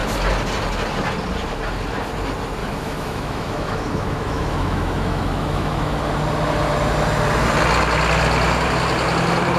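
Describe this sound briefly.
Heavy diesel trucks and other road traffic going by close at hand.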